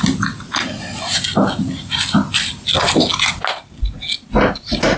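Small steel and brass parts handled close up: a dial test indicator being fitted into its dovetail holder and the knurled brass lock nut worked to lock it. A run of light, irregular clicks and scrapes, sharper and more spaced out in the second half.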